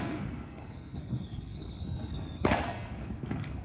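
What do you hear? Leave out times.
Fireworks going off: a series of sharp bangs.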